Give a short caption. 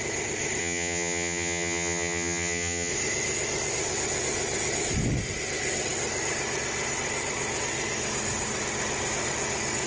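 Chevrolet S-10 pickup's engine idling steadily with the hood open, running with a miss that the owner puts down to a probable blown head gasket.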